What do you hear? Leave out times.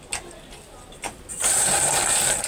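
Crisp fried namkeen pare rustling and clinking against a steel bowl as they are stirred and picked up by hand: scattered light clicks.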